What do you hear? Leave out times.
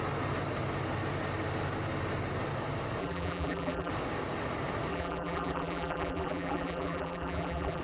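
State Railway of Thailand diesel-electric locomotive idling at the platform.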